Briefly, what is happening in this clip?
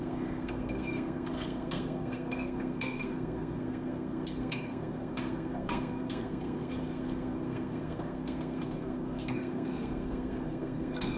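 Forks and spoons clinking and scraping against plates and bowls during a meal: many short, sharp clicks at irregular intervals over a steady low hum.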